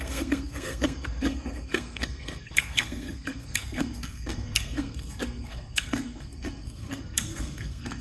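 A person chewing mouthfuls of crunchy shredded green papaya salad, a close, irregular run of wet crunches and mouth smacks.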